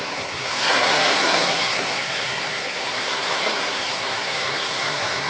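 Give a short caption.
Small waves breaking and washing up a sandy beach.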